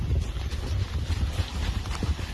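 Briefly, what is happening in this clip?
Hoofbeats of a herd of horses running on grass pasture.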